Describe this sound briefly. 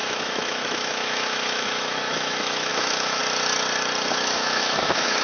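Kubota four-row riding rice transplanter's engine running, with a clattering knock, growing steadily louder as it approaches.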